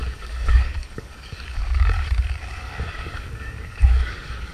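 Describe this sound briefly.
Wind buffeting the microphone in gusts.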